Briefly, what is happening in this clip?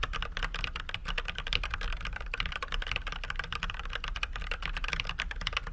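Steady typing on an Archon AK87 hot-swap mechanical keyboard fitted with unlubed Everglide Red 67g linear switches with switch films and white PBT keycaps: a dense, continuous run of key presses.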